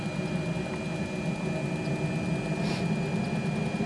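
JetCat PHT3-XL model helicopter turbine in its automatic start-up sequence, running with a steady hum and a constant high whine.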